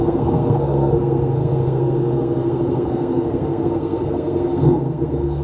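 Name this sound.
car exhaust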